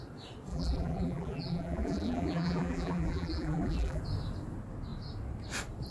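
Small birds chirping faintly in the background, with a low humming rumble from about a second in to about four seconds, and one sharp click near the end.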